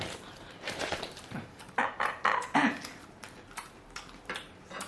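Crispy fried chicken being handled and bitten: pieces pulled from a cardboard bucket and crunchy bites into the coating, an irregular string of crackles and clicks.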